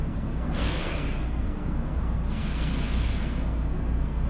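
Tokyo Metro 02 series subway train standing at the platform, letting compressed air out in two hisses of about a second each, over a steady low hum.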